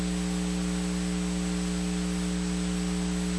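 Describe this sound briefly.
Steady electrical mains hum, unchanging throughout, with a faint thin high-pitched whine above it; no race sound or commentary is heard.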